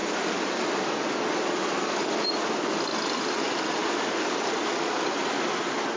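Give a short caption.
Steady street noise of road traffic passing.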